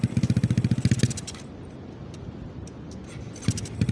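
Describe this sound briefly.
Small trail motorcycle engine running.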